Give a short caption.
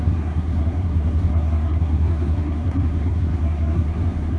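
Steady low electric hum of a motorized display turntable turning slowly.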